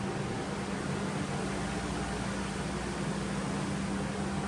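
A fan running: a loud, steady rush of air with a low hum underneath.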